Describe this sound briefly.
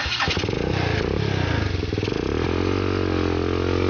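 Motorcycle engine.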